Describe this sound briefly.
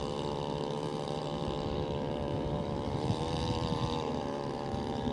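Small outboard motor on an inflatable dinghy running at idle.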